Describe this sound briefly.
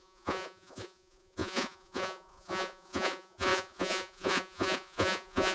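Plastic slotted litter scoop raking and sifting through granular cat litter in a plastic litter box.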